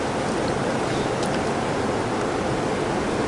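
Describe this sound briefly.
Mountain stream rushing steadily over rocks.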